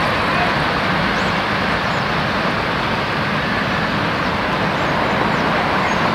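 Loaded grain train with a diesel locomotive rolling away in the distance: a steady wash of rail and engine noise that slowly fades.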